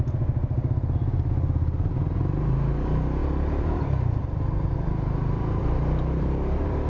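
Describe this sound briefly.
Motorcycle engine running amid road traffic.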